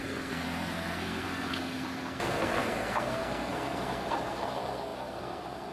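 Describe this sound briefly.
Jeep Wrangler driving slowly over a sandy dirt trail and dry grass, its engine running under load with the noise of the tyres on the ground.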